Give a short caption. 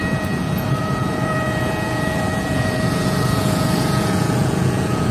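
Tugboat's diesel engines running steadily as it comes to rest against the quay: a low rumble with a steady high whine over it.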